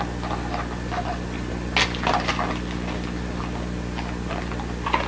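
Dogs rooting through torn wrapping paper: scattered crinkles and clicks, bunched about one and a half seconds in and again near the end, over a steady low hum.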